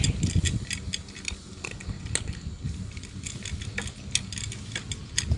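Cat crunching dry kibble: a quick, irregular run of sharp crunches.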